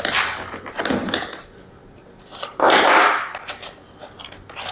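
Plastic handling clicks and rubbing as hands work the bar-and-chain-oil filler cap on a Ryobi chainsaw, with a louder scraping rub about three seconds in.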